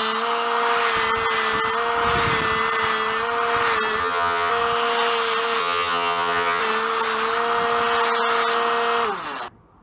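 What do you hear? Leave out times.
Bench buffer motor running with a Scotch-Brite-type abrasive wheel, a steady hum with a rasping hiss as a steel reed-knife blade is scrubbed against the wheel to strip surface rust.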